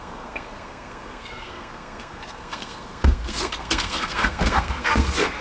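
A pit bull gives one short high-pitched whine about one and a half seconds in. A sudden loud thump follows about three seconds in, then a run of scuffling and knocks as the dog jumps about in play.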